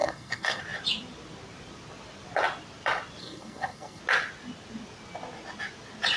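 Kitchen knife cutting lemons into wedges on a wooden cutting board: a handful of short, irregularly spaced knocks as the blade goes through the fruit onto the board.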